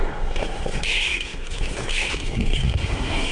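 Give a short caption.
A BMX bike on skatepark ramps. A few light clicks come first.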